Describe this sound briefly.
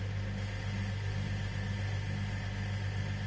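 Electric belt grinder running free with a 40-grit zirconia belt and no work on it: a steady motor hum with belt hiss.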